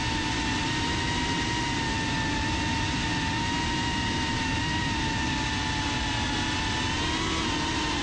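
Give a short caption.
FPV drone's brushless motors and propellers whining at a near-steady throttle: one high tone with overtones over a rushing noise.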